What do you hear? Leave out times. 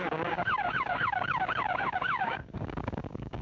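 Police car siren in a fast yelp.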